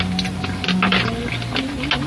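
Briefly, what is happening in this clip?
Someone chewing fried chicken.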